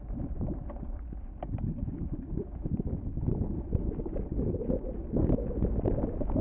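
Wind buffeting the microphone: a loud, low rumbling noise throughout, with a few scattered clicks.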